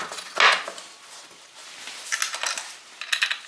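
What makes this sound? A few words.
workshop handling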